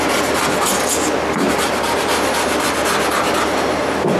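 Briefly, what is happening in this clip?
Sharpie marker scratching along the edge of a paper template onto sheet metal.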